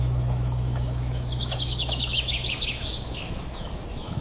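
Birds calling: short high whistled notes repeat about twice a second, with a fast descending trill about one and a half seconds in. A low steady drone underneath fades out about three seconds in.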